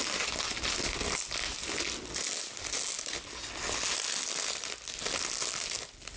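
Plastic bubble wrap crinkling and rustling as it is handled and unwrapped, in irregular crackly bursts with short lulls between them.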